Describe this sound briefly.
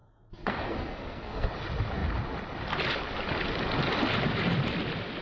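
Loud water splashing as a large fish strikes a live bait at the surface and thrashes.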